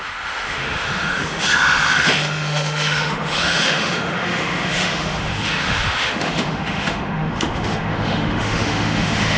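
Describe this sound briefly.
Losi Super Baja Rey large-scale electric RC truck running over snow and ice, its motor whine rising and falling several times with bursts of throttle over a steady low hum.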